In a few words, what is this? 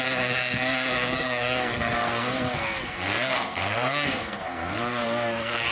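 motorcycle engine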